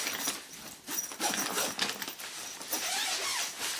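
Tent fabric rustling and crinkling as someone moves about inside a small tent, with a few soft knocks.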